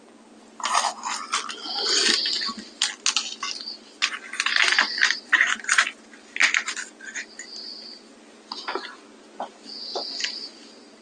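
A cleaver cutting a banana pepper on a wooden chopping board: crisp cuts through the pepper's flesh, scrapes of the blade working out the seeds and knocks of the blade on the board at irregular intervals, with one sharper knock about six and a half seconds in.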